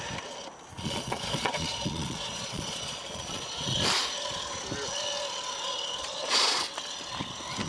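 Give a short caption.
A 2.2-class electric RC rock crawler driving over rocks, its motor and drivetrain whirring in stop-start bursts. Sharp knocks and scrapes come from its tyres and chassis on stone, several times and louder now and then.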